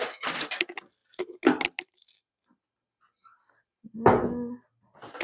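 Plant pots being rummaged through in a pile and lifted out: a rustle, then scattered knocks and clatters, with a louder clatter that rings briefly about four seconds in.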